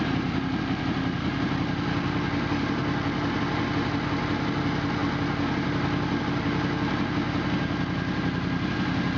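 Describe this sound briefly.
Honda VFR800 Interceptor's V4 engine idling steadily.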